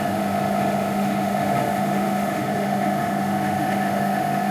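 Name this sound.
milling machine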